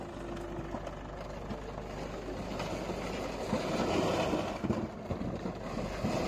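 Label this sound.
diesel engine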